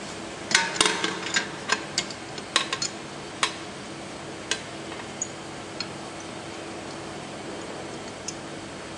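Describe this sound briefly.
Metal parts clinking and knocking against the inside of a stainless steel bowl as a metal fitting is worked by hand.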